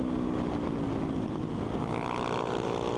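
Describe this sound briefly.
Onboard sound of a 140cc pitbike's single-cylinder four-stroke engine at race pace, the revs climbing and falling again and again as it accelerates, shifts and backs off for corners.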